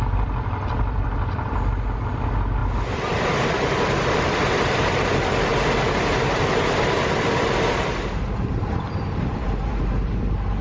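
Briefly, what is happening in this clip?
Passenger ferry's engine running with a steady low drone under wind and water noise on the open deck.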